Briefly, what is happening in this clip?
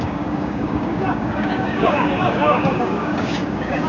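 Players and coaches shouting to each other across the pitch during play, heard as scattered calls over a steady low hum.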